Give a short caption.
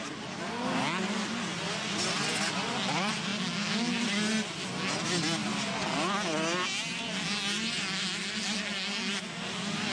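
Several 125 cc two-stroke motocross bikes racing, their engines revving hard and dropping back through the gears, with many engine pitches rising and falling over one another.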